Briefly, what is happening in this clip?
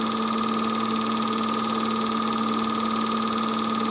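An 8mm film projector running: a steady, unchanging mechanical whir with a few fixed tones in it.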